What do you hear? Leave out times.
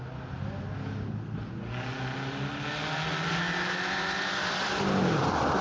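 Rally car at full speed on a dirt stage: the engine climbs in pitch through several upshifts as the car approaches.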